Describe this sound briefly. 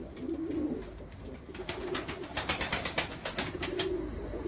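A flock of domestic pigeons cooing continuously in a loft, many low, wavering coos overlapping.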